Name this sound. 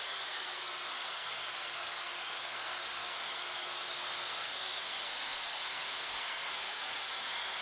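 circular saw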